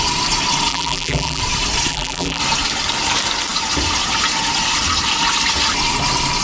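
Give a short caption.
Running water, steady.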